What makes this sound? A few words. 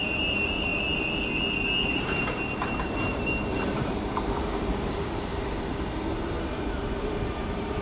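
train wheels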